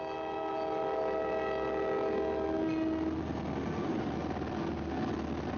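Diesel locomotive's multi-chime air horn sounding one long chord for about four seconds, then the steady rumble of the locomotive's engine and rail noise as it rolls past.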